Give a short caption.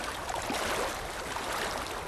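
Lake water lapping gently.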